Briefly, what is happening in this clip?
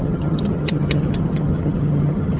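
Steady low hum of a car's engine idling, heard inside the cabin.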